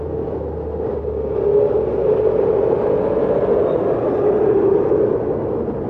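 Street traffic at an intersection: a city bus driving across and away, then cars passing. It makes a continuous droning rumble that grows louder in the middle.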